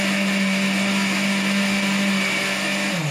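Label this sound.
blender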